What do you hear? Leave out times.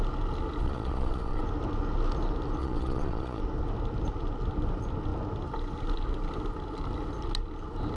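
Steady wind and road rumble picked up by a camera riding on a moving bicycle along a paved road.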